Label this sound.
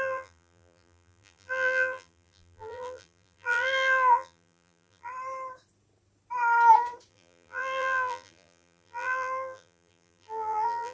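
cat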